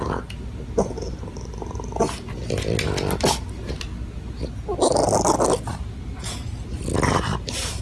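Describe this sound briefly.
French bulldog whining and grumbling in short, irregular bursts, with sharp clicks and scratches in between as he paws at a chair: a frustrated tantrum over a toy he can't reach.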